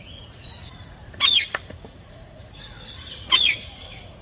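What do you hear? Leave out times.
Rose-ringed parakeet squawking and screeching.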